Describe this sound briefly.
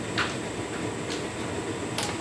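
Hotpoint Ultima S-Line tumble dryer running a Standard Cottons cycle: a steady drum and motor rumble, with irregular light clicks as the load tumbles against the drum.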